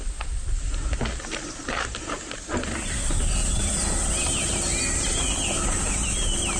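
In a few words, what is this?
insects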